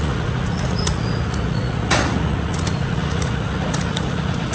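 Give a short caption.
Scissors snipping through a thick stack of fabric squares: a few separate crisp snips.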